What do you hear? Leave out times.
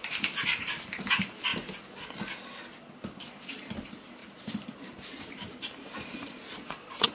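Five-week-old Pomsky puppies moving about on a hard floor: irregular clicking and scuffling of small paws and claws, with soft puppy whimpers.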